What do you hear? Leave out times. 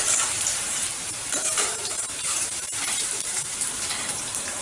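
Batter-coated broccoli florets deep-frying in hot oil in a steel kadai: a steady sizzling hiss.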